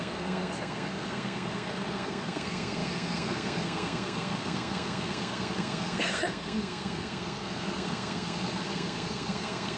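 Steady hum of a kitchen range hood fan. About six seconds in there is a sharp clack, followed by a smaller knock.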